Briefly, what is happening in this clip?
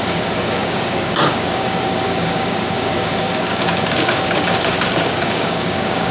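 Clutch drum of a 09G (Aisin TF60SN) six-speed automatic transaxle being worked down by hand over the clutch plates, over a steady background hum. There is one sharp metal knock.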